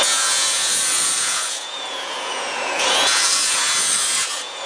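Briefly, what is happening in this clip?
Handheld circular saw cutting through steel roofing strips, a harsh high grinding as the blade bites the metal.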